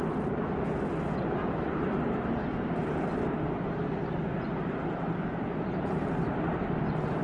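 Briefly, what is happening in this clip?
Military helicopters passing overhead in formation.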